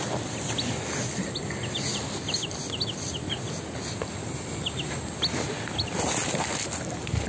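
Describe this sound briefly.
Muscovy ducklings and a chick peeping, many short high peeps scattered throughout.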